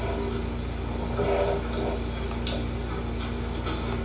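Steady low background hum with a few soft, irregular clicks of a metal fork against a plate.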